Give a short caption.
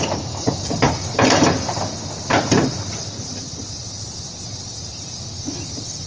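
A strap edge protector handled on a stacked flatbed load.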